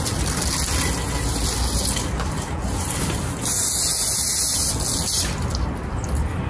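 Spray hissing during a car hand wash, with a stronger continuous burst of spray about three and a half seconds in lasting nearly two seconds, over a steady low rumble.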